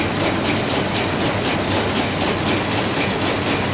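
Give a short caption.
Biscuit vibration-feeding and packing line machinery running: a steady, loud, fast mechanical rattle with a steady high whine over it.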